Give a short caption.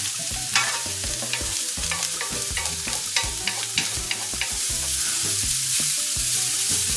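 Chopped onions and garlic sizzling in olive oil in a frying pan while being stirred, with repeated scrapes of the utensil against the pan.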